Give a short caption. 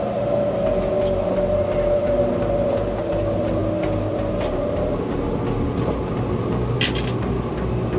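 Interior running noise of a THSR 700T high-speed train: a steady low rumble.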